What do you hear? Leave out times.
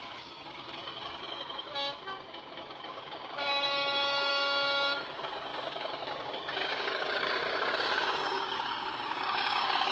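Sound decoder of a Bachmann Class 37 model diesel locomotive playing through an upgraded double iPhone speaker.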